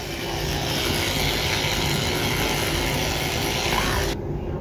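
Electric toothbrush buzzing steadily while brushing teeth, a little louder from about a second in, then switching off suddenly a little after four seconds.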